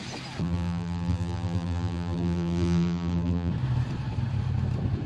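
Small motorcycle engine running at riding speed, the note lifting briefly about halfway through, with road and wind noise.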